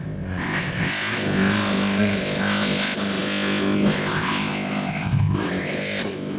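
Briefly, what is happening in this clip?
Dirt bike engine revving hard as it comes near.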